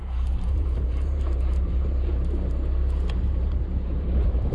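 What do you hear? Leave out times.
Steady low rumble aboard a fishing boat at sea.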